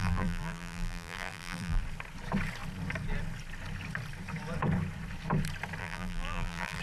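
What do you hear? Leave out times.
Sprint canoe paddle strokes.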